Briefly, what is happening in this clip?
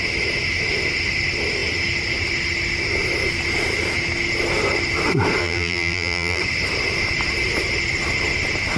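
Steady chorus of night insects, crickets, holding two high, unbroken pitches.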